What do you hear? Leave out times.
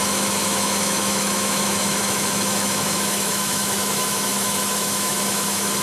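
Electric shower booster pump running, noisy: it cuts in abruptly as the cold water is turned on, a steady motor hum over a loud hiss.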